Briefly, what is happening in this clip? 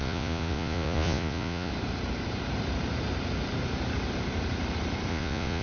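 Truck-mounted Schwing SX 42M concrete pump running steadily while pumping concrete through its boom.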